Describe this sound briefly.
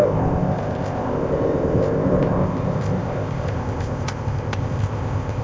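Lexus NX350's 2.4-litre turbocharged four-cylinder engine at full throttle from a standstill, heard from inside the cabin.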